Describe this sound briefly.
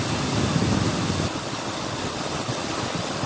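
Rushing water of the stream below the root bridge, a steady, even hiss with no pauses.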